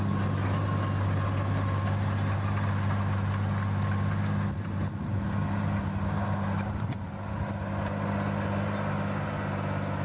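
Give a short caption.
John Deere 8320 tractor's six-cylinder diesel engine running steadily under load while pulling a disc harrow through stubble, a deep steady drone with a few brief dips in level.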